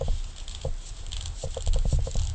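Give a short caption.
Paper towel rubbing over a wooden knife handle in short bursts of strokes, working lard into the wood, with a few dull bumps from handling the knife.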